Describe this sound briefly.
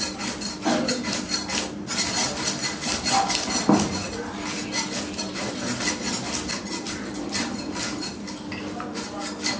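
Food being cut with a metal knife.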